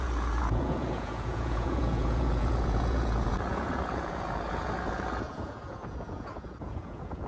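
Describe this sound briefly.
Fishing trawler's engine running, a steady low rumble under a noisy wash, changing abruptly several times.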